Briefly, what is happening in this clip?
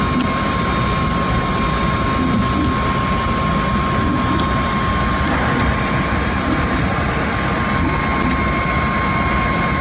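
Steady machine noise with a constant whine, from a robotic soldering station at work.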